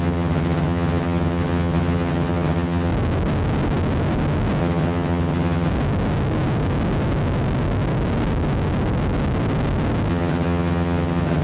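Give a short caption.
Cabin noise of a Boeing 737-800 climbing out after takeoff: its CFM56-7B turbofan engines and the rushing air make a loud, steady low drone that never lets up.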